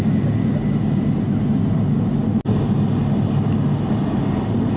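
Steady low rumble of a Tohoku Shinkansen train running at speed, heard inside the carriage, with a split-second dropout about two and a half seconds in.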